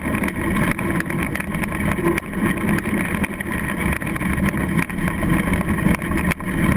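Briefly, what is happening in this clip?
Traxxas Slash RC short-course truck driving, heard from on board: a steady motor and drivetrain whine mixed with the rumble of the tyres on gravel and asphalt.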